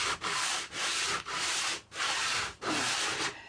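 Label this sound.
sandpaper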